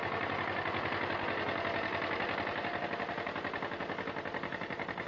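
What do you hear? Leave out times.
John Deere Model B tractor's two-cylinder gasoline engine running under load with a rapid popping beat while pulling a plow.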